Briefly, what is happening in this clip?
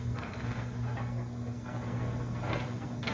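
Steady low electric hum from a Lantech Q-Series semi-automatic pallet stretch wrapper, with scattered light clicks and scuffs over it.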